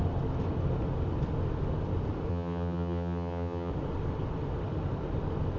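Steady cabin noise inside a Cessna Citation business jet on final approach: a mix of airflow and turbofan engine noise, even and loud throughout.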